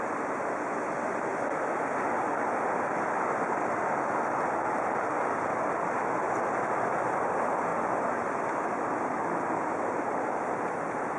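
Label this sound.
ambient noise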